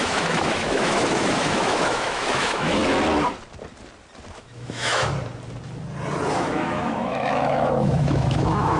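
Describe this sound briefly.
African elephant bulls fighting at a waterhole. First comes heavy sloshing and churning of water.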